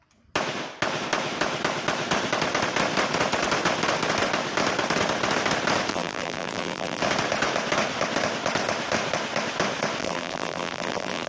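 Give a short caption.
Simulated battle fire: a rapid, unbroken crackle of bangs with dust bursts thrown up around the crawl pit.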